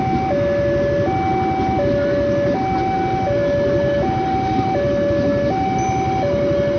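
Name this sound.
crossing alarm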